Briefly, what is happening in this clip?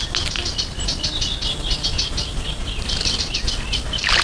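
Great kiskadee bathing in a shallow water basin.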